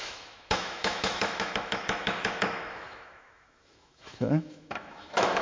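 A hammer tapping a steel workpiece down onto the parallels in a milling vise: a quick run of about a dozen light knocks, roughly six a second, fading away. The tapping seats the work so the vise pulls it down flat and the parallels are tight.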